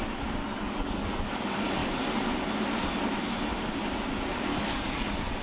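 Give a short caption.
Boeing 777-300ER's twin GE90-115B turbofan engines running as the jet rolls along the runway and taxis, a loud, steady noise with a heavy rumble.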